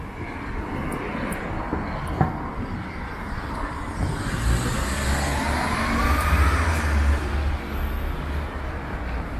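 A car passing on a city street over steady traffic noise, its low rumble swelling to a peak about four and a half to seven and a half seconds in with a faint rising whine. A single sharp click about two seconds in.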